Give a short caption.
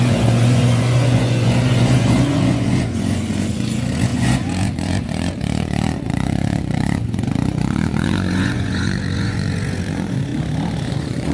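A small off-road 4x4's engine revving hard under load as it drives through a muddy water pit, with water splashing; its note holds.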